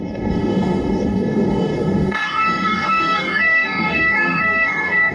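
Automatic track-worker warning system sounding a train warning, meaning a train is approaching and the track must be cleared. An alternating multi-tone horn starts about two seconds in and stops about three seconds later, switching pitch several times a second over a steady machine rumble.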